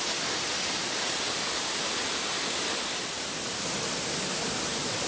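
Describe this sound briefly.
Waterfall.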